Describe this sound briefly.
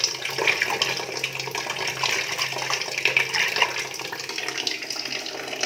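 Steady running and splashing water, like a tap or hose left running, over a faint low hum.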